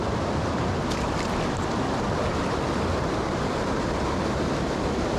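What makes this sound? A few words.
river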